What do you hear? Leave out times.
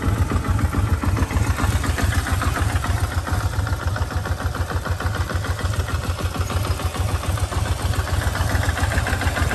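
2003 Kawasaki Vulcan 1500 Classic's liquid-cooled four-stroke V-twin idling with a steady, even beat, running well.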